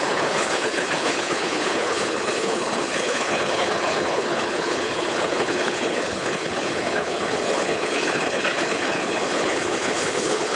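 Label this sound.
freight train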